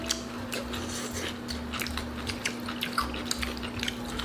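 Close-miked eating: wet chewing and mouth smacking of saucy food, with many irregular small clicks, over a faint steady hum.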